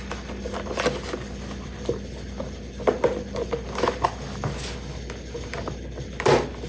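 Small plastic parts of a Magic Mixies crystal ball's misting module being handled and fitted back together: scattered light clicks and taps, with one sharper click about six seconds in.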